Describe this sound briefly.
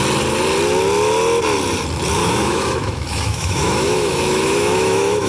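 Several demolition derby cars' engines revving up and falling back over and over, their pitches overlapping, as the cars push and ram one another.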